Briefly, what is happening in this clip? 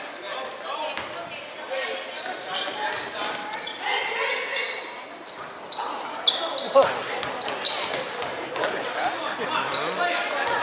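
Basketball bouncing on a hardwood gym floor amid the chatter and shouts of spectators in a large echoing gym.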